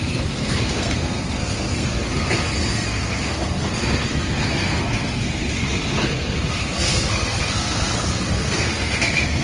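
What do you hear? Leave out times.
Freight train of ethanol tank cars rolling steadily past: a continuous low rumble of steel wheels on rail, with clickety-clack as the wheels cross the rail joints.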